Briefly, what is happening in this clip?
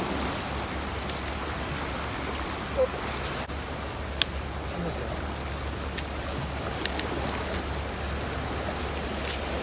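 Steady seaside ambience of surf and wind, with a few short sharp clicks or taps scattered through it.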